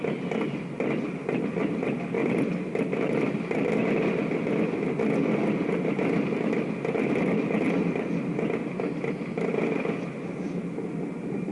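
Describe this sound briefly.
Fireworks display going off across the harbor.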